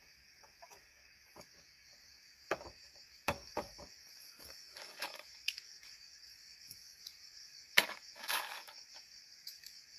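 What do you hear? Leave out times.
Scattered clicks, taps and knocks of hand tools and parts being handled on a car's front radiator, AC condenser and cooling-fan assembly.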